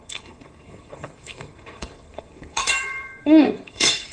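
Soft chewing, then a metal fork and spoon set down on a ceramic plate: two sharp clinks that ring briefly, about three and four seconds in, with a short hummed vocal sound between them.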